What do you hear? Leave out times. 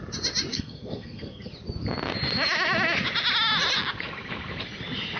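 Black goats bleating.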